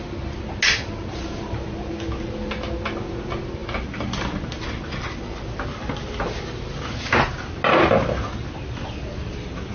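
Phillips screwdriver and the plastic housing of a water purifier being handled while a fan screw is undone: a sharp click about half a second in, then two louder knocks close together near the end, with quiet in between.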